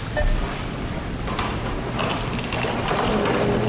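Low room noise with a few faint clicks and taps.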